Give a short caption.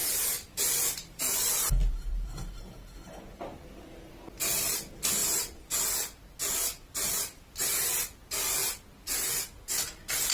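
Aerosol spray paint can spraying.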